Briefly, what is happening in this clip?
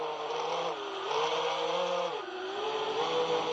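Emax Hawk 5 FPV quadcopter's brushless motors and propellers whining in flight, picked up close by its onboard camera.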